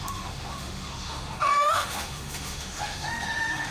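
Chicken calling in the background: one loud, short cry about halfway through, then a faint, long held tone near the end, over a steady low hum.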